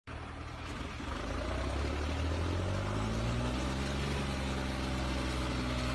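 New Holland tractor diesel engines working hard under load while pulling a stuck tractor free, with wheels spinning in the dirt. The engine note rises in pitch over the first few seconds, then holds steady.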